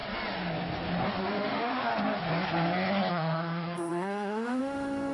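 Mk2 Ford Escort rally car's engine running at high revs as the car passes at speed, the note dropping and rising with lifts and gear changes. About three and a half seconds in, a second pass begins, its engine note climbing steeply under hard acceleration and then holding high.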